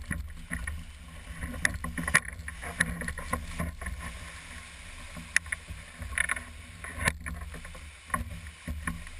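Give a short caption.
Whitewater rapid rushing around a rowed raft, with a heavy low rumble that swells and fades and frequent short knocks and clicks.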